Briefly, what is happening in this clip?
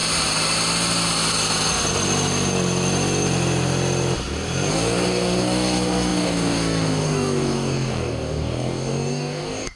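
Infiniti G coupe's V6 engine running under light throttle as the lowered car is eased slowly out of a driveway, its pitch rising and falling.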